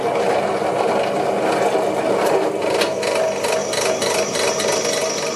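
Cheap bench drill press running steadily as its bit is fed down hard into a thin-walled steel square tube. From about halfway a rapid scraping chatter and a high thin whine join the motor hum as the bit cuts into the metal.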